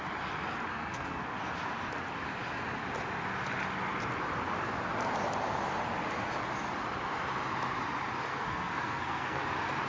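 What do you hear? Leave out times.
Road traffic noise: a steady rush of cars on a multi-lane road.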